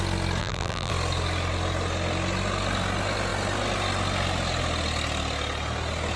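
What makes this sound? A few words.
tractor engine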